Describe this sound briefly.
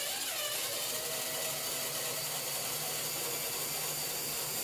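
Cordless drill-driver driving a long assembly screw into the sofa frame.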